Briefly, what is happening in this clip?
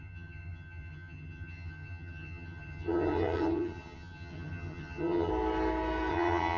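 Locomotive air horn on an approaching CSX freight train, a chord of several notes, in the grade-crossing pattern.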